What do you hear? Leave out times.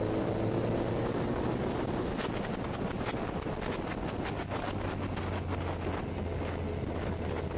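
Kawasaki Z1000 inline-four motorcycle engine running at speed, buried in heavy wind noise on the microphone.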